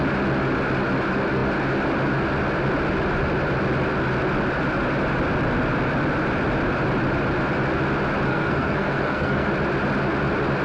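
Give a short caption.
Quadcopter's electric motors and propellers running, heard loud and close through the onboard camera as a steady hum with several pitched tones.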